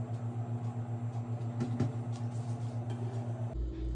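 A kitchen knife pressing down through soft, firm-set chocolate-banana filling, with one short knock of the blade on the wooden cutting board about two seconds in, over a steady low pulsing hum.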